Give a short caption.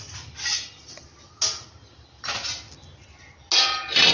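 Stainless steel plates and bowls clattering and clinking as they are picked up and set down on a table.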